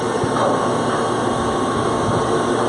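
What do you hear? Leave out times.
Ship's crane motor running with a steady hum and hiss.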